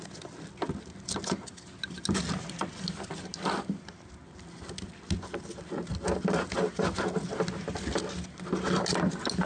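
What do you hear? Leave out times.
Nylon webbing strap being handled and pulled through a plastic harness buckle.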